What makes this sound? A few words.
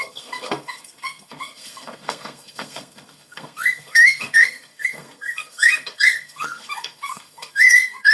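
puppy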